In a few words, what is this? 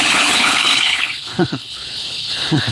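reciprocating saw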